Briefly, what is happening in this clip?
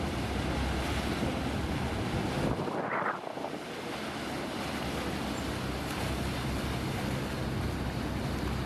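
Harbour water sloshing against the wharf and wind on the microphone, over the low steady rumble of a large cruise catamaran's engines as it comes alongside.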